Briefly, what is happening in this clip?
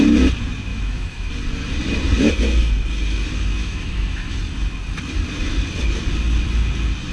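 Dirt bike engine under way, revving up and dropping off again and again as the throttle is worked.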